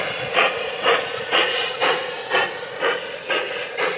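G-scale garden-railway model steam locomotive chuffing steadily at about two chuffs a second as it hauls its train.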